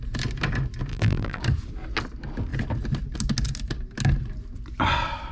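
Adhesive tape being peeled off an Ethernet cable, with a run of small clicks and knocks from handling the cable; a short rasp about four and a half seconds in.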